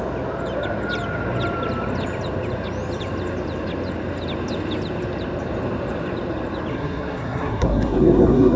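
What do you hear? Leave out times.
Thrush (sabiá) nestlings begging.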